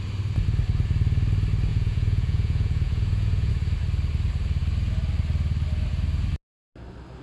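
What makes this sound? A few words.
motorcycle engine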